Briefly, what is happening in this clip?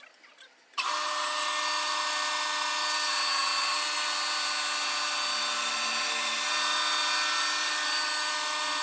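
WoodKing FB 20 horizontal band sawmill running steadily and cutting through a squared timber block, held tones over a wide hiss.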